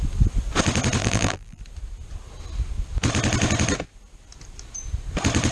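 Airsoft gun firing three short full-auto bursts, each a rapid string of clicks lasting under a second.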